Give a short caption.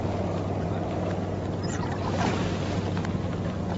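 Steady low wash of sea water and wind around shoreline rocks.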